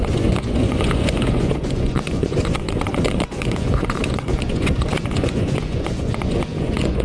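Wind buffeting a GoPro camera carried aloft on a kite line: a steady low rumble with irregular sharp clicks all through it.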